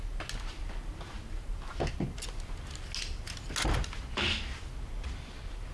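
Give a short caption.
Scattered light clicks and taps as a tape measure and a thin metal light-bar mounting strap are handled against a car's roof edge.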